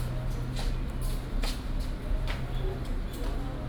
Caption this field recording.
Walk at the station, Footsteps